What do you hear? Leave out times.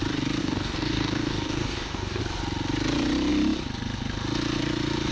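Husqvarna FE 501's single-cylinder four-stroke engine being ridden on trail, its pitch rising and falling with the throttle.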